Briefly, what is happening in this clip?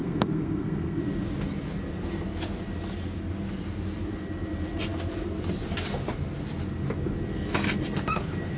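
Steady low rumble and hum inside a parked Boeing 787-8 airliner cabin, with a faint steady whine and a few light clicks and knocks.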